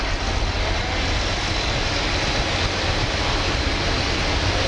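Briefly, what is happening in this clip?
Thai long-tail boat engine running steadily under way: a loud, even drone with a strong low end. A thin high whine over it rises slowly in pitch through most of the stretch.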